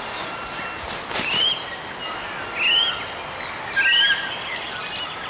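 Three short bird whistles, each rising then dropping, about a second and a half apart, over a quiet outdoor nature ambience.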